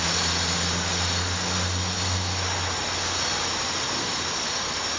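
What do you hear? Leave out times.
Lycoming LTS101 turboshaft helicopter engine running steadily.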